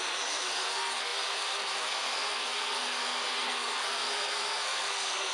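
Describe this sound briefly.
DeWalt jobsite table saw running steadily with a high motor whine while cutting plywood.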